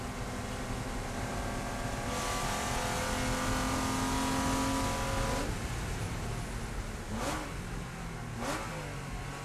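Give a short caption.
Porsche race car engine heard from inside the cabin, revving up and down through the gears with the pitch rising between shifts and breaking sharply at each shift.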